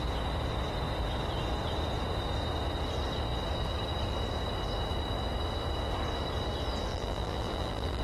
in the woods, the wind, Traffic Sound, Aircraft flying through
Zoom H2n MS +XY